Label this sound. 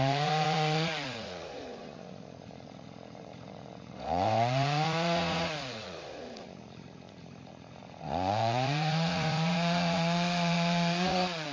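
chainsaw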